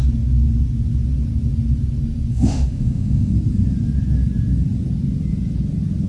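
A dog growling low and continuously, with a few short breaths in between.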